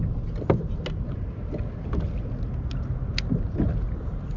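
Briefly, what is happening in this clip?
Water lapping against a plastic fishing kayak's hull, with wind on the microphone and scattered small clicks and knocks of gear being handled.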